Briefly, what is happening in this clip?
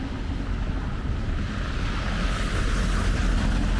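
Car tyres hissing through slush as cars pass on a wet, snowy street.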